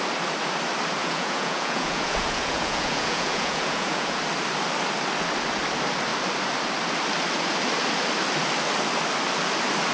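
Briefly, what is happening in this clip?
Creek water rushing steadily over rock shoals, a swollen, fast-running current too strong to wade across.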